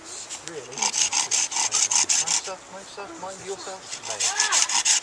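A small hand saw cutting across a thin birch branch in quick, even rasping strokes. It pauses about halfway through, then saws again near the end.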